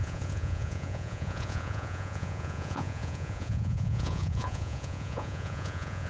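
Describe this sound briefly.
Hands handling vegetables and a metal tray on a wooden bench: a few light clicks.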